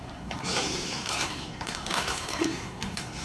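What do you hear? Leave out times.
Plastic inner bag of cake mix crinkling and rustling as the powder is poured and shaken out into a stainless steel mixing bowl, with many light taps and clicks.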